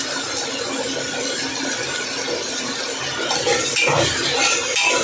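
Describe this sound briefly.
Onions and tomatoes frying in oil in an aluminium pressure cooker with a steady hiss.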